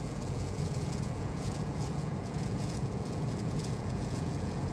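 Steady road and tyre noise with engine drone, heard from inside a car's cabin cruising at motorway speed.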